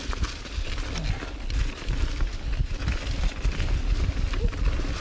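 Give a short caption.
A mountain bike descending fast over a leaf-strewn dirt trail: tyres crunching through dry leaves, the frame and drivetrain rattling over bumps, and wind buffeting the camera microphone.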